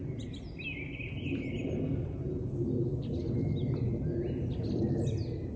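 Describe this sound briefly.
Several songbirds singing and calling over one another, with many short chirps and warbled phrases throughout.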